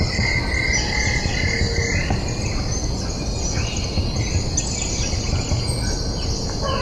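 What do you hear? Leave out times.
Rural morning ambience: a steady high insect drone and small birds chirping throughout.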